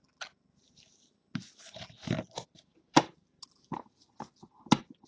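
Gloved hands handling a stack of trading cards and a small cardboard box: rustling and sliding, with sharp taps about three seconds in and again near the end as the cards are set down.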